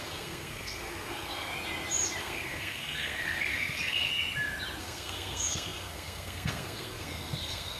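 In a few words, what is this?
birds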